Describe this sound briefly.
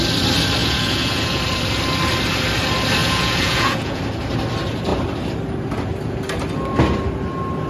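Large circular sawmill blade ripping lengthwise through a hard maple board with a steady hissing run of the cut.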